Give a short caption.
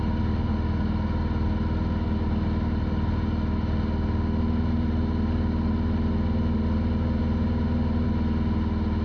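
Corvair air-cooled flat-six engine and propeller of a Pietenpol Air Camper running at a steady cruise setting in flight, a constant drone with no change in pitch.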